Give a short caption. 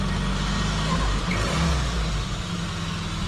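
Mahindra CJ3B jeep's engine running as the jeep drives slowly, its pitch rising and falling a few times with the throttle.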